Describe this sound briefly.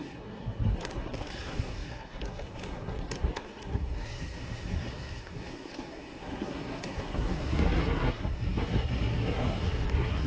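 Wind buffeting the microphone on a mountain bike riding down a dirt flow trail, with the tyres rolling over hard-packed dirt and loose stones and occasional clicks and knocks from the bike.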